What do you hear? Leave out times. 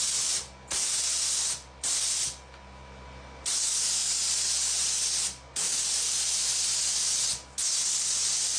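HVLP spray gun atomizing satin lacquer, hissing in about twenty short bursts as the trigger is pulled for each pass and released between passes.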